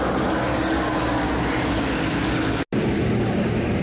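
A pack of NASCAR Truck Series trucks racing together, their V8 engines making a loud, continuous mass of engine noise. The sound cuts out for an instant about three seconds in.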